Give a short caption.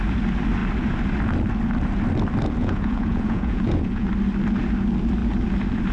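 Steady wind buffeting on a mountain bike's action camera and the crunch of knobby tyres rolling over a gravel track, with scattered small ticks from loose stones.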